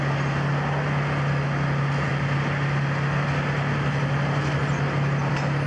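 Steady low diesel drone and machinery noise of a track renewal train working slowly along the track.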